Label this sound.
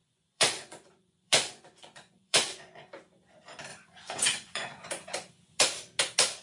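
hammer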